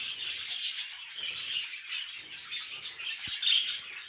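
A flock of budgerigars chattering: continuous high-pitched chirps and warbles from many birds at once.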